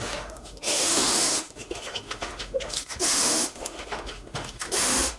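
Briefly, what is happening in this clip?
A person slurping ramen noodles in spicy broth.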